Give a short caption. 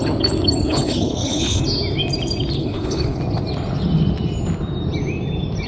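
Songbirds chirping and singing over a steady low outdoor background rumble.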